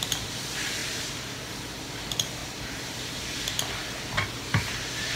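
About five faint, isolated clicks of a computer mouse and keys at a desk, some in quick pairs. The last two carry a duller knock.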